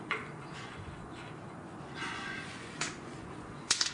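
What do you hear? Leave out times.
Scattered light clicks and taps as fingers spin a 2005 Harley-Davidson Fat Boy's oil drain plug out of the frame by hand.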